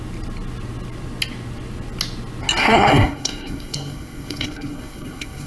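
Close-miked eating: a few light clicks of a metal fork on the plate and chewing, with one louder, half-second mouth sound about two and a half seconds in, over a low steady hum.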